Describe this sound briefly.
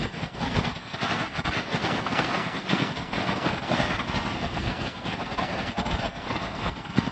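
Boeing CH-47 Chinook tandem-rotor helicopter close by, hovering low with its twin turbines and two rotors running. The noise is loud and steady throughout, with a rapid beat from the blades.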